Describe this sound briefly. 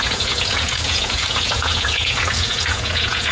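Eggplant pieces deep-frying in hot oil in a wok: a steady crackling sizzle. A few sharp metal clinks come through as the ladle and perforated skimmer knock against the wok while the pieces are scooped out.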